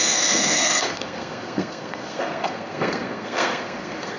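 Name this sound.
power screwdriver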